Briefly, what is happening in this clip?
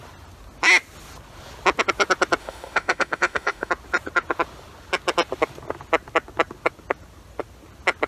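Duck call blown by mouth: runs of short quacks that fall off in loudness.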